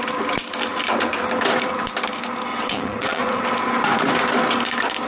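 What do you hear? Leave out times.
Hard-drive shredder's rotating cutter blades chewing through a standard computer hard drive.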